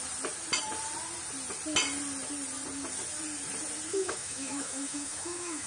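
Metal ladle stirring grated carrots frying in a metal pot, with a steady sizzle and a few sharp clinks and scrapes of the ladle against the pot.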